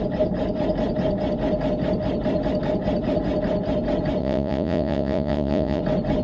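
Starter motor cranking a 1951 Ford Prefect's side-valve four-cylinder engine over, with an even, rapid beat of compressions under a steady whine. It cuts off abruptly near the end. The engine does not fire on full choke, a no-start that the owner then sets about tracing to fuel or spark.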